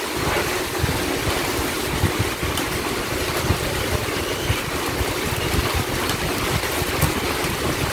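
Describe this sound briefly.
Steady rushing background noise, like wind or a fan, with a few faint clicks scattered through.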